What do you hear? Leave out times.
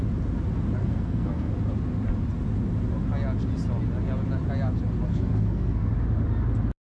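Steady low drone of an excursion boat's engine heard on board, with faint voices in the background.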